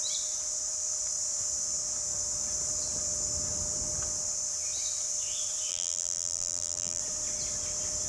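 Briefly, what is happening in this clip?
A steady, high-pitched drone of insects fills the whole stretch.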